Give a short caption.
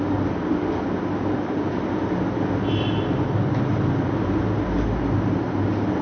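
Steady low background hum, like a fan or air conditioner running, with a few faint clicks.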